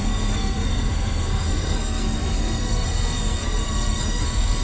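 Steady low rumble and hiss of a Robinson R44 helicopter in flight heard from inside the cockpit, with a constant electrical hum and thin steady whines over it.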